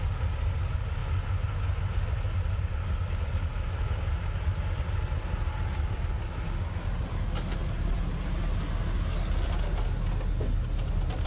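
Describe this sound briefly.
Diesel locomotive running with a steady, heavy low engine drone.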